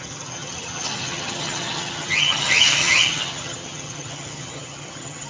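Steady low hum of a vehicle engine, with three quick rising chirps about halfway through.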